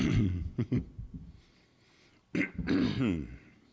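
A man clearing his throat twice, once at the start and again about two and a half seconds in.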